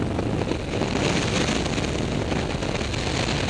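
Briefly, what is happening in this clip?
Freefall wind rushing over a skydiver's helmet-mounted camera microphone.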